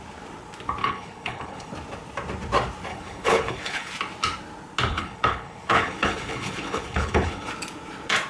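Hand screwdriver turning screws in an electric shower's plastic housing: irregular small clicks and taps of the tool tip and the plastic parts.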